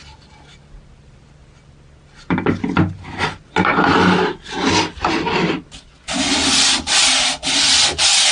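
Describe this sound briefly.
Hand sanding a wooden board with a sheet of sandpaper.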